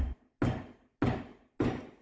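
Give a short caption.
Hammer blows on a punch set through the bearing of a Yamaha Raptor 660 water pump, driving the shaft seal out from behind.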